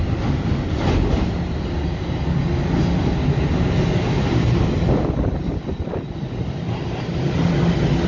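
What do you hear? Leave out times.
TTC subway train pulling into an underground station platform.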